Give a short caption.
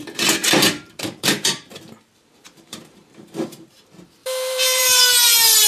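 Short scratchy strokes of a marker drawn across the rusty steel of a helmet shell. After a brief pause, a handheld rotary tool with a cut-off disc starts cutting into the steel helmet shell, its whine sagging in pitch as the disc bites and rising again as it eases off, over a steady grinding hiss.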